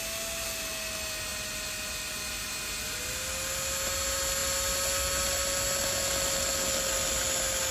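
Cordless drill turning a Time-Sert counterbore bit at slow speed, cutting the seat for the thread insert's flange into the aluminium face of a Subaru EJ25 engine block. The motor's steady whine drops a little in pitch about three seconds in as the bit takes load, and a scraping cutting noise grows after that.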